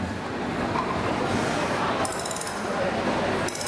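Audience applauding at the end of a stage performance, with two short runs of rapid, high metallic clicking or jingling over it, one about two seconds in and one near the end.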